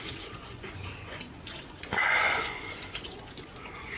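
Close-up mouth sounds of eating saucy chicken wings: chewing and lip smacking with soft wet clicks, and one louder, longer wet mouth noise about halfway through.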